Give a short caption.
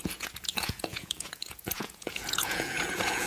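Close-miked wet eating sounds of creamy quark dessert with mango pieces taken from a metal spoon: many irregular mouth clicks, lip smacks and chewing.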